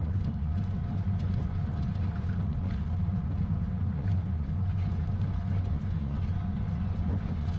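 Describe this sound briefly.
Steady low rumble of wind buffeting and road noise from a moving ride, with a faint steady whine above it.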